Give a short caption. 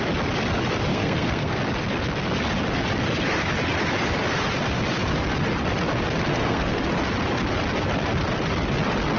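Wind buffeting the microphone on a moving Yamaha Lander 250 motorcycle, over the steady drone of its single-cylinder engine.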